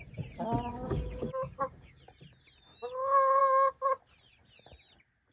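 A flock of young chicks peeping throughout, with an adult chicken calling: a short call about a second in, then a loud, drawn-out call about three seconds in, lasting about a second, with a short note right after it.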